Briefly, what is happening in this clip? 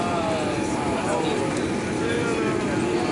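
Steady rumble inside a Boeing 787-8 airliner cabin as it touches down and rolls out along the runway, with voices over it.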